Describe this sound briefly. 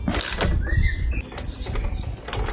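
Irregular metallic clicks and knocks of hand tools and engine parts being handled while the cylinder head is off for a squish-gap measurement.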